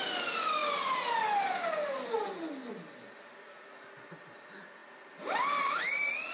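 Electric go-kart motor and belt-driven rear axle whining as they coast down, the pitch falling steadily for about three seconds until the motor stops. About five and a half seconds in, the motor spins up again with a sharp rising whine that holds at a high pitch.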